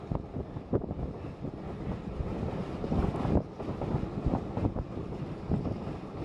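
A train in motion, heard from on board: a steady rumble of wheels on rail, with irregular clacks and knocks as the wheels pass over rail joints.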